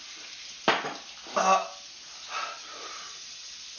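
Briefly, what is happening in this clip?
A handful of short gasps, sharp breaths and pained vocal sounds from people whose mouths are burning from hot sauce, over a steady background hiss.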